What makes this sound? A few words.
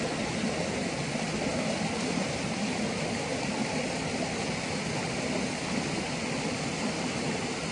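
stream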